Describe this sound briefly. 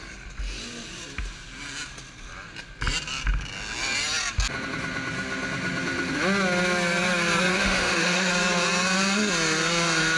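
Motocross bike engine heard from the rider's helmet, revving up and dropping off again and again as the bike is ridden hard around the track.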